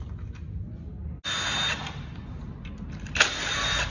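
Cordless impact wrench runs in two short bursts, each about half a second, with a steady whine: one about one and a half seconds in, and a louder one near the end that opens with a sharp knock. The bolts are being run out of a VW 0AM DSG transmission's clutch-side cover. Light metallic clicks of tool and bolts come in between.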